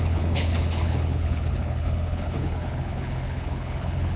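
Yanmar crawler combine harvester's diesel engine running steadily with a deep hum as the machine moves on its tracks, with a short clatter about half a second in.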